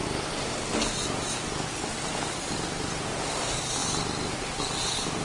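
Domestic cat purring steadily while it is groomed, with a few soft brush strokes through its fur about half a second in and again around three and a half to four and a half seconds in.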